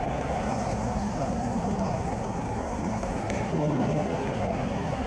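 Water pouring steadily over a small concrete weir into a pool, a constant rushing. A brief low sound rises over it about three and a half seconds in.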